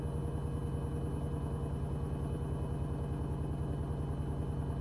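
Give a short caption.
Hoover H-Wash 300 Plus washing machine spinning at 600 rpm with clothes in the drum: a steady motor and drum hum.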